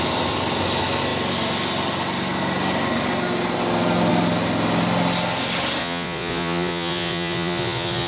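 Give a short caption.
Prochem Legend SE truckmount carpet-cleaning machine running steadily: its 22 hp engine and Sutorbilt blower give a constant hum under a strong hiss.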